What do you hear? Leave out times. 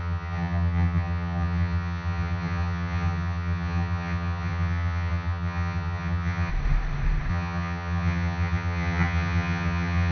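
Yamaha FZ6 motorcycle cruising steadily at highway speed.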